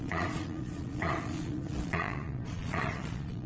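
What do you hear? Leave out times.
Kitchen knife slicing a carrot into rounds on a wooden cutting board.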